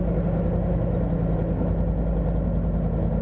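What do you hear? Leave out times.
Quad bike (ATV) engine running steadily close by, at an even low speed.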